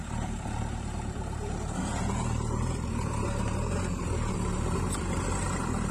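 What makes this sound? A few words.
backhoe loader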